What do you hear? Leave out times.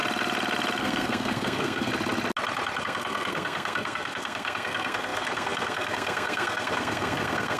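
Single-cylinder diesel engine of a two-wheel walking tractor running steadily under load as it labours to pull a laden trailer through sticky mud.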